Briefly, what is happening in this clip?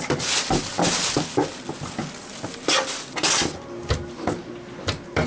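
Kitchen knife cutting a log of bagel dough into pieces on a stainless steel worktable: irregular sharp knocks and taps of the blade and hands against the metal.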